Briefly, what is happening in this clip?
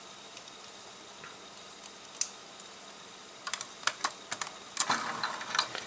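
Small plastic clicks and taps of LEGO pieces being handled on a table.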